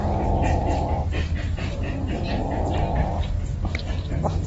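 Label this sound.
cat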